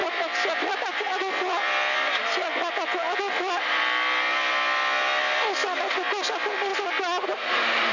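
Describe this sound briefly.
In-car sound of a Peugeot 106 F2000 rally car's naturally aspirated four-cylinder engine driven hard, revving up through the gears again and again, its pitch climbing and falling back at each shift. Frequent sharp knocks and clatter from the road and chassis run through it.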